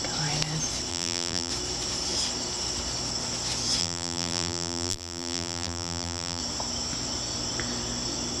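Steady high-pitched chorus of insects, a continuous shrill drone, over a low steady hum; the sound dips briefly about five seconds in.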